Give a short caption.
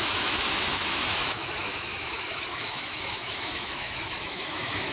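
Tännforsen waterfall, a large cascade of white water, rushing with a steady, dense noise.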